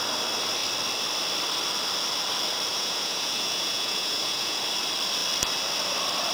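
A steady chorus of crickets chirping at two high pitches over an even hiss, with one brief sharp click about five and a half seconds in.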